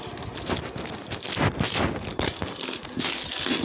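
Plastic packaging and bags crinkling as parts of a small tool kit are handled, with a series of sharp clicks and light knocks, the loudest in the middle, and a burst of crinkling near the end.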